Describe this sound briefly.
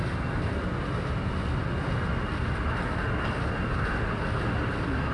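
Jet engine noise of an F-22 Raptor's twin Pratt & Whitney F119 turbofans: a steady rumble with a faint high whine.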